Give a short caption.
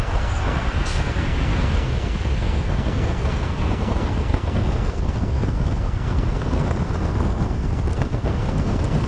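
Inside the cab of a 2015 Ford F-350 dually pickup on the move.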